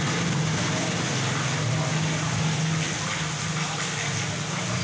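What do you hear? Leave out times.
Steady hiss of rain falling.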